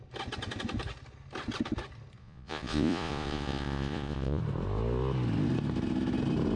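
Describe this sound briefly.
Husqvarna TE250 single-cylinder two-stroke enduro motorcycle engine.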